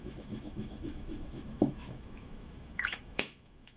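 Kingart gel crayon rubbed across paper in a short swatch, a faint scratchy scrubbing, then a few sharp clicks about three seconds in as the crayon's snap-on cap is put back on.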